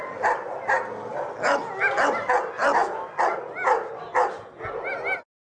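A dog barking and yipping repeatedly, about two short calls a second, with a few wavering, whining yelps among them; it cuts off abruptly about five seconds in.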